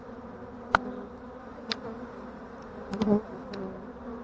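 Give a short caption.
Honey bees buzzing around an open hive: a steady hum. Irregular sharp clicks and knocks of wooden hive parts being lifted and handled come over the hum, clustered in a few spells.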